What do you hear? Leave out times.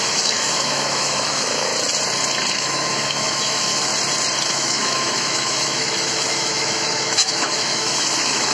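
REMET F3-175 tractor-mounted forestry mulcher running steadily, its tractor engine under load while the rotor shreds willow stems and brush.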